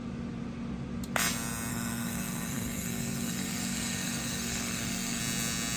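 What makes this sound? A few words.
TIG welding arc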